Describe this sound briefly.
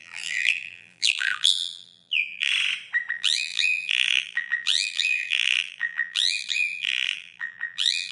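Asian pied starling (jalak suren) singing.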